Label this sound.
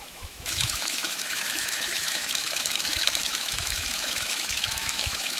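trickling water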